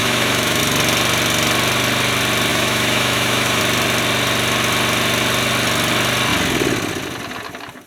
Sound effects > Other mechanisms, engines, machines
166cc gas-powered pushmower, sitting nine months, "cold" start
The same red 166cc pushmower finally gets to run, nine months later. This audio is after a slight governor adjustment and oilchange (probably unnecessary as it had only done about 10-15hrs on new SAE 30 oil nine months before). Oil had no bits or glitter, piston and sparkulator look clean. Sound is split into two parts, same takes: the first take is processed, the second is unprocessed. The LQ take is at #0:10 (technically 0:9.7).
engine, lawnmower, motor, mower, run, shutoff, start